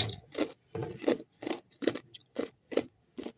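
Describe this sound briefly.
Freezer frost and ice being bitten and chewed.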